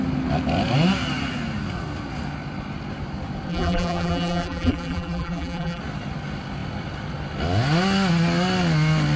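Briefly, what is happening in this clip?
A chainsaw revving up in four bursts, each rising sharply in pitch and holding at full speed.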